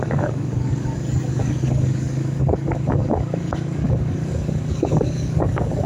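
Honda CG 125 motorcycle's single-cylinder four-stroke engine running steadily while riding, a low even drone. A few short sounds ride over it around the middle.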